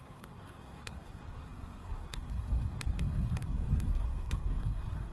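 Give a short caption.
Small kindling fire of birch bark and thin twigs crackling as it catches, with scattered sharp pops.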